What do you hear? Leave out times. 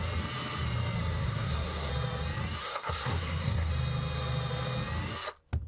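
Power drill boring down through a clamped stack of old hardback books.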